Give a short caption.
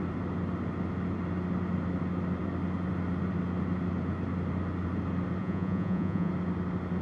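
Small high-wing propeller plane in flight: the engine and propeller give a steady, even drone with a low hum, under a constant rushing noise.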